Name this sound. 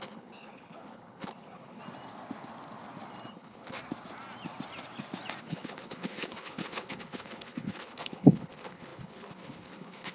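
horse hooves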